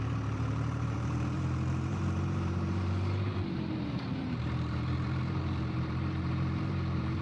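Tractor's diesel engine running while driving, heard from the driver's seat; its steady note rises slightly, dips briefly about three and a half seconds in, then holds steady again.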